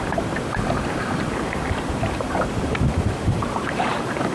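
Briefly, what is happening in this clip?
Water lapping against a small boat's hull in a light wind, with scattered light clicks and knocks.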